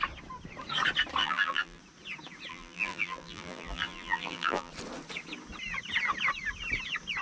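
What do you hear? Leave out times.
A flock of white broiler chickens clucking continuously, many short overlapping calls at once.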